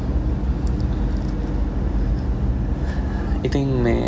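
A steady, loud low rumble with a faint hum in it and no clear rhythm or events.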